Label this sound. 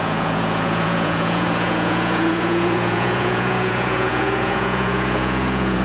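yard tractor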